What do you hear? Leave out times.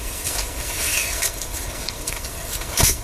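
Tent fabric being handled and shuffled inside a tent, with three sharp clicks.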